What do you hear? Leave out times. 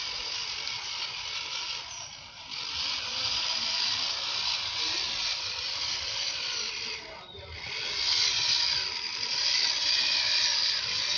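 1/10-scale RC rock crawler's electric motor and gear drivetrain whirring as it crawls over dirt and leaves.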